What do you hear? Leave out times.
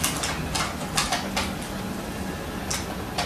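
Irregular light clicks and taps as a toddler's hand handles a boxed plastic toy tow truck, its cardboard and plastic window.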